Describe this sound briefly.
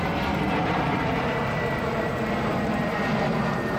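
Jet airliner passing overhead, its engines making a steady rushing noise with a faint high whine that drifts slowly lower in pitch.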